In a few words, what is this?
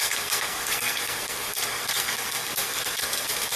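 chain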